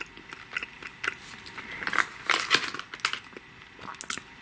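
A person chewing a shelled roasted chestnut close to the microphone: irregular wet mouth clicks and smacks, a little busier in the middle. The kernel is soft and moist, not hard.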